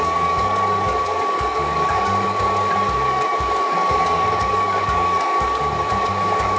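Electric espresso grinder running steadily, grinding coffee beans straight into a portafilter, with a constant high whine over the grinding noise.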